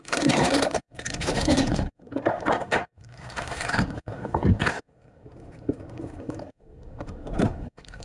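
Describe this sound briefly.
Plastic food packaging crinkling and rustling as it is handled, mixed with sharp clicks and knocks of packages and clear plastic bins being set down on fridge shelves. The sounds come in many short bursts with brief pauses between them.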